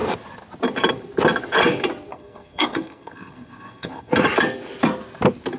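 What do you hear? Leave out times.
A large C-clamp being cranked down by hand to compress the heavy-duty spring on a Yamaha G16 golf cart's secondary clutch.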